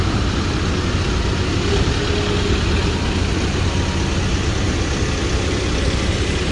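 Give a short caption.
Engines of parked fire engines and emergency vehicles idling.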